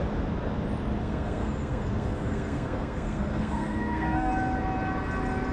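NS Class 1600 electric locomotive running: a steady rumble and hum, joined about three and a half seconds in by several thin whining tones.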